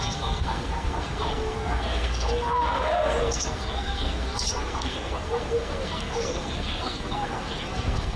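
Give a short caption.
Songbirds chirping and singing throughout.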